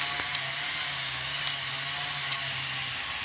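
An engine running steadily, heard as a low hum with a few light clicks over it; the hum drops away about three seconds in.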